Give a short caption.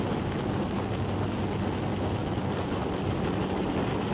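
Murphy Renegade biplane's engine and propeller running steadily in cruise flight, under heavy wind rush from the slipstream over an outside-mounted microphone.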